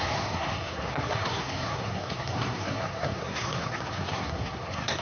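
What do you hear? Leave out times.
Beef caldereta simmering in a pot while a wooden spoon stirs it, with scattered knocks of the spoon against the pot.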